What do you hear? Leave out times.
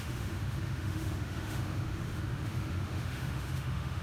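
Tattoo machine running with a steady low buzz.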